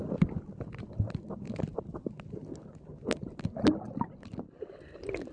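Water heard through a camera held underwater: muffled sloshing and gurgling, with scattered sharp clicks, the loudest about three and three and a half seconds in.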